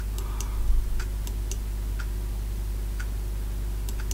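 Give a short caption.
Computer mouse clicking now and then, in scattered single and paired clicks, over a steady low hum.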